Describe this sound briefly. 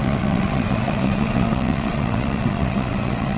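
Caterpillar D7R crawler dozer's diesel engine running under work, its pitch slowly rising and falling.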